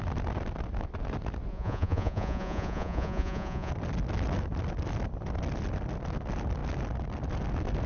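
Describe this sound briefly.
Heavy wind rush and buffeting on the microphone over a Yamaha R15 V3's 155 cc single-cylinder engine running steadily in sixth gear at around 95–100 km/h.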